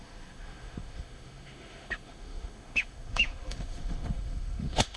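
Wild ducks giving short whistled calls over a low rumble of wind on the microphone, with a single sharp bang about five seconds in.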